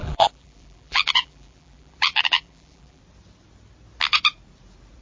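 A small conure parrot, lying on its back while its belly is rubbed, gives four short bursts of three or four quick chirps each, a second or two apart.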